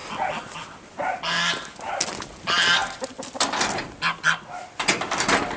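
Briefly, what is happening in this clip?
Farmyard poultry calling.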